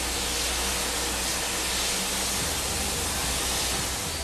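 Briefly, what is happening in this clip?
Steady hiss of steam from Strasburg Rail Road's 2-6-0 steam locomotive No. 89 as it comes up to couple onto the coach.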